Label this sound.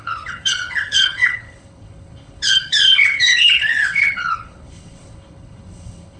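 parrot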